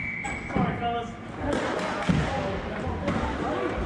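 Rink hockey in play in a large echoing hall: players' and benches' shouts, with several sharp knocks of sticks and puck or ball on the floor and boards.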